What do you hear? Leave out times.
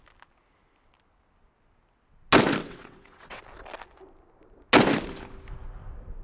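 Cox Arms Wulf 5.56 AR pistol, with a 10.5-inch barrel and a VG6 Gamma muzzle brake, firing semi-automatic, mostly in quick pairs of shots.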